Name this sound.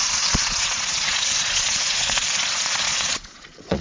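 frying steak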